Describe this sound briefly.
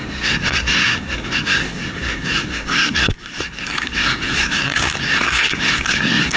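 Dog-mounted GoPro scraping and rustling against the dog's fur and harness as it moves through grass, with scattered sharp knocks and clicks.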